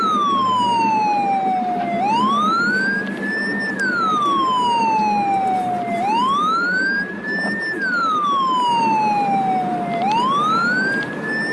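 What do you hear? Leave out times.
Ambulance siren wailing, heard from inside the ambulance's cab over steady engine and road noise.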